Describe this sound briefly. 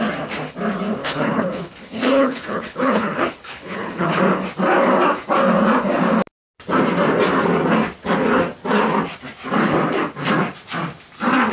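Jagdterrier puppies growling as they tug and wrestle over a cloth, a dense run of short growls one after another with a few louder outbursts.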